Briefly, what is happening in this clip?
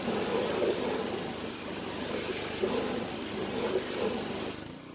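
Gas-engine pressure washer running while its wand sprays water at a car's wheel well.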